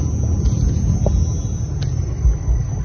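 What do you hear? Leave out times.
Pruning scissors snipping off the shoot tips of a mai vàng (yellow apricot blossom) tree.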